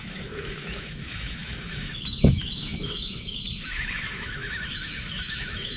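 Outdoor ambience: a steady high insect drone, with a bird singing runs of quick repeated notes from about three seconds in. A single low thump sounds about two and a half seconds in.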